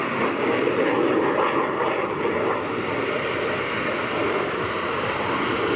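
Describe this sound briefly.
Military jet's engine noise as it flies a display overhead.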